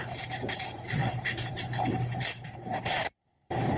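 Light clatter of objects being handled on a kitchen counter: a string of short clicks and knocks over a steady low hum. The sound drops out completely for a moment about three seconds in.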